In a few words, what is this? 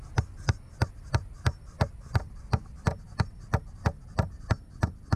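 hammer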